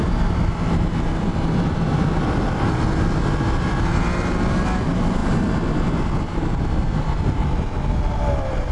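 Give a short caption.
Triumph Trident 660's inline three-cylinder engine running while under way, its note rising and falling several times as the throttle is opened and closed, over heavy wind rush on the microphone.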